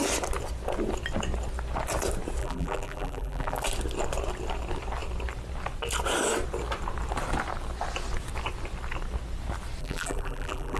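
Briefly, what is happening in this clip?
Close-miked eating: steady chewing with small wet clicks, and several louder slurps as spicy noodles are sucked in.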